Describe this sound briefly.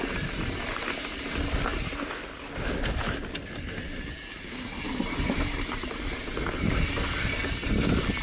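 Mountain bike being ridden over a rough, technical dirt trail: a continuous rumble and rattle from the tyres and frame, broken by frequent sharp knocks as it hits bumps.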